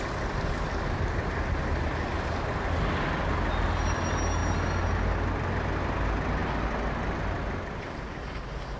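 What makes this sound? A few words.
truck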